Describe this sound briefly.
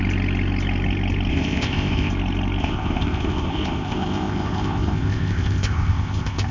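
Supercharged 6.2-litre HEMI V8 of a Dodge Charger Hellcat Widebody, loud and steady at a low-speed idle burble as the car pulls slowly away.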